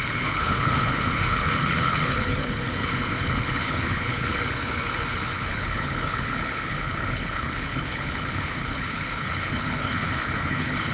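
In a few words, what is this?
motorcycle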